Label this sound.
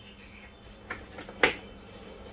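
cordless drill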